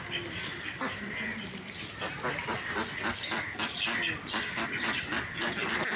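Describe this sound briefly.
Domestic ducks quacking on and off.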